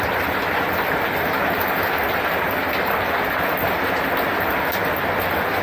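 Heavy rain falling steadily onto the water of a garden fish pond and the stones around it, a dense, even patter with no letup.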